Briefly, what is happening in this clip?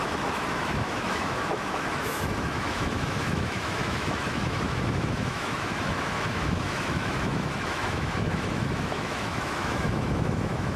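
Kominato Railway KiHa 200 diesel railcar running at speed, heard from inside the car: a steady drone of engine and wheels on the rails.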